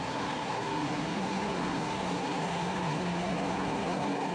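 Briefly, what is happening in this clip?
2009 Dodge Avenger's 2.4-litre four-cylinder engine idling steadily just after being started, with the electric secondary air injection pump running alongside it and a steady whine over the idle.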